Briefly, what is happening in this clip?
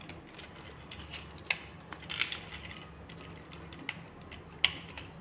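Plastic parts of a Studio Series Gamer Edition Optimus Prime action figure being handled during transformation: three sharp clicks as parts peg in or joints ratchet, with scraping and rustling of plastic in between.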